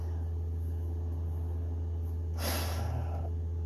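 A person's single short exhale through a face mask, about two-thirds of the way in, over a steady low hum.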